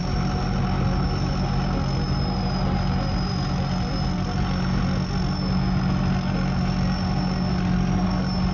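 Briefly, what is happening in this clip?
A large engine running steadily at one constant speed, with a thin high whine held over it.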